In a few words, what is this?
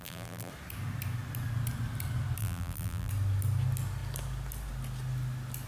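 cat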